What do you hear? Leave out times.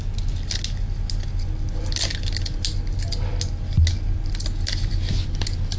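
Foil wrapper of a Japanese Pokémon booster pack crinkling and tearing in short, scattered crackles as it is worked open by hand.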